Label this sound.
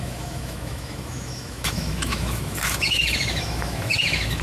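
fish cutting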